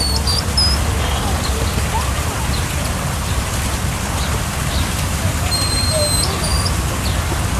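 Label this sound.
tamarin monkey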